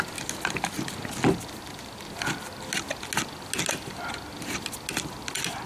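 Irregular small clicks and scrapes of a screwdriver turning a steel screw out of an air rifle's cylinder, as the rifle is handled, with a louder knock about one and a half seconds in.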